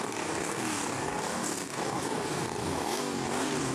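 Several racing lawnmower engines running hard around a dirt oval, their pitches rising and falling as they rev up and ease off through the turns, with two mowers passing close by near the end.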